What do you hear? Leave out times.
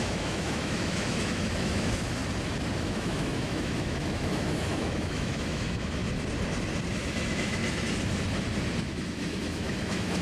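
Mixed freight train of hopper, tank and box cars rolling past close by, steel wheels clattering over the rail joints in a steady, loud rumble.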